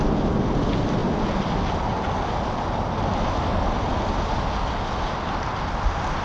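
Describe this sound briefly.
Steady wind noise rushing over the microphone of a camera on a moving bicycle in gusty wind.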